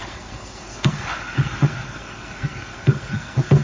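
A scattering of soft knocks and taps from hands working on the table saw's top while the saw is switched off. They start about a second in and come unevenly, the loudest near the end.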